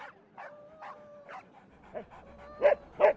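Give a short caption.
A dog whining in distress: a long whimper.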